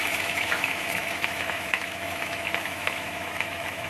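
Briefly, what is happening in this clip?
Chopped red onions sizzling in hot oil in a nonstick wok. The sizzle starts suddenly as they go in and eases off slowly.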